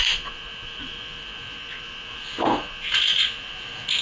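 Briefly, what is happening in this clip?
Cartridge reloading at a single-stage press, with scattered metallic clicks and clinks of brass and press parts.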